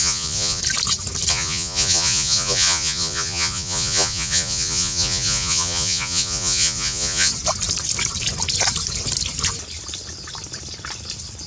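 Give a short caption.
Water splashing and trickling steadily, thick with small drips and splashes, as a miniature water wheel turns and sheds water into a small pond.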